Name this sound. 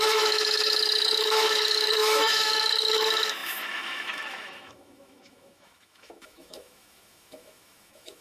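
file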